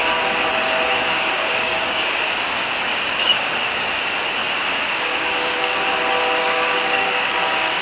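A faint, distant horn sounds twice, several steady tones held together as a chord, each blast about three seconds long, over a steady background hiss.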